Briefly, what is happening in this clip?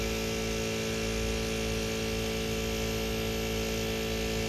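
Gravity-feed paint spray gun hissing steadily as it sprays single-stage paint, over the steady hum of a motor.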